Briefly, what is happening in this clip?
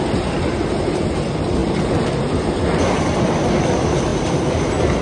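Steady rumbling background noise of a busy airport terminal hall.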